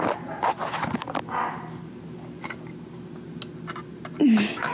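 Small plastic clicks and knocks as Lego pieces and a minifigure are handled, with breathy noises and a short falling vocal sound about four and a half seconds in.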